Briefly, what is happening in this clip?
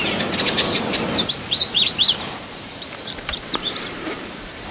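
Small birds calling.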